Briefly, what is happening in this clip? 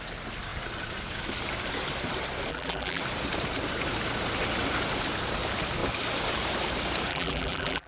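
Off-road 4x4 being driven.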